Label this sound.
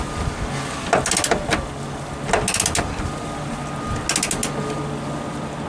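ratchet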